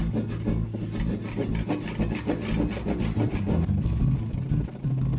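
Japanese-style pull saw cutting wood by hand, flush-trimming a wooden mallet: quick, even rasping strokes, about three or four a second.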